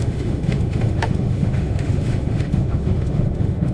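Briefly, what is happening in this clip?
Water sloshing against a small fishing boat, with many scattered sharp ticks over a steady low rumble.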